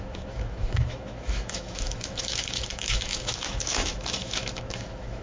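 Trading cards being handled and flipped by hand over a table: a couple of light taps, then a stretch of crinkly rustling and clicking from about one and a half seconds in, the loudest in the middle.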